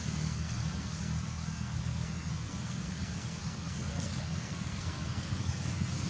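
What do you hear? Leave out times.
Steady low rumbling outdoor background noise, with a few faint sharp clicks scattered through it.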